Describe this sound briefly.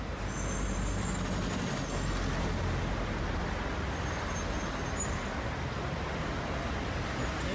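City street traffic.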